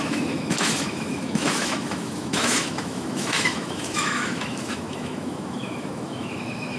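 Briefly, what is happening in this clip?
Trampoline bouncing.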